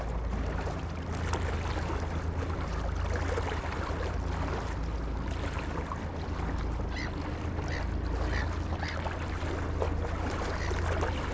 Riverbank, Basel, Switzerland - (484) Waves, birds, engines and bells
Recording from the stairs of a riverbank atmosphere with ships' engines, waves splashing and bells at the end.
ORTF recording made with Sony PCM D-100.